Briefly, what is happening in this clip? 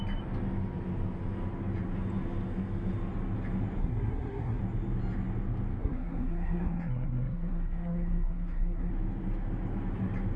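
JCB Fastrac 8310 tractor's diesel engine running steadily under way, heard from inside the cab.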